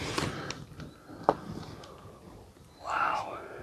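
A woman's quiet, breathy whispered 'wow', with faint handling noise and one sharp click about one and a half seconds in.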